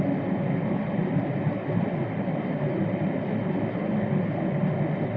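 Steady cabin noise of a Boeing 787-8 climbing after takeoff: the drone of its GEnx-1B turbofan engines and the rush of airflow, heard from inside the cabin.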